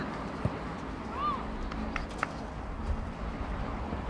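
Outdoor football-pitch ambience: scattered shouts and calls from players and spectators over a steady low rumble of wind and background, with a short thump about half a second in.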